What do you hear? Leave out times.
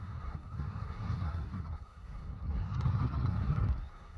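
Snowboard sliding and carving over machine-groomed man-made snow, heard from a camera mounted on the board's nose.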